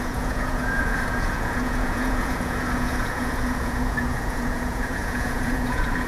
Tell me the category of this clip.
Soundscapes > Nature